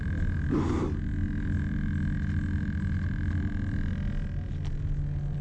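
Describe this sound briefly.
Battery aerator pump buzzing steadily in a live-bait bucket, its bubbles churning the water.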